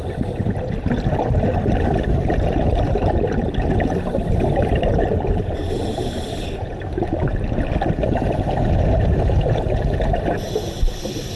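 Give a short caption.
Scuba divers breathing through their regulators underwater: a steady gurgling rumble of exhaled bubbles that swells and dips.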